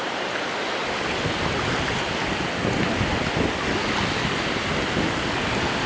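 Ocean surf washing over the sand at the water's edge, a steady hiss of water, with wind noise on the microphone coming in from about a second in.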